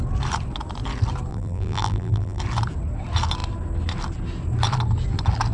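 Irregular crunchy clicks and rustling from close handling of a slingshot fishing rig and its reel, over a steady low rumble.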